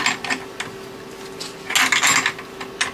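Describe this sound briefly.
Metal clicks and a few short rasps from a spanner working the clamp nut on the rotary tool's bracket as it is tightened, over a faint steady hum.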